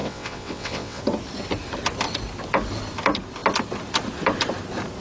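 Irregular sharp clicks and taps of tools and parts being handled, with a cluster of louder clicks in the second half.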